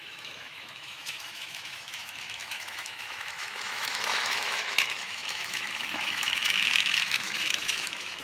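Motorized Percy toy engine's small battery motor whirring as it runs along plastic track, with light clicking from the wheels; it grows louder about halfway through, then eases off near the end.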